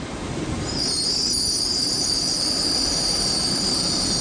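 A train rumbling along the rails at a platform. About a second in, a loud, steady, high-pitched metallic squeal of steel wheels on the rails starts and holds.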